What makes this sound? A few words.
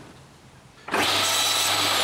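table saw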